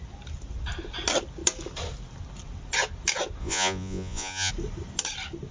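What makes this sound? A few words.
wok stirring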